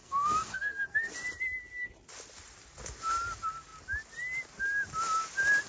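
Clear whistled notes in two phrases. The first climbs step by step over about two seconds to a held high note. The second, starting about three seconds in, moves up and down between a few notes.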